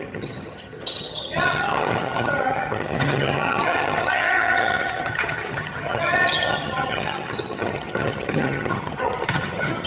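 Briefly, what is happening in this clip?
A basketball being dribbled and bounced on a hardwood gym floor, heard as scattered short thuds, under indistinct shouting from players, coaches and spectators.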